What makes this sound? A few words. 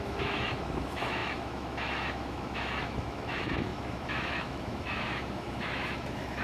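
backup alarm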